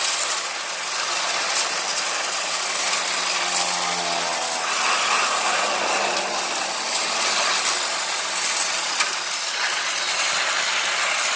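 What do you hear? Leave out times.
Wet sandblasting gun, a pressure-washer jet carrying sand, hissing steadily as it blasts an engine crankcase in a steel booth, with a motor running underneath.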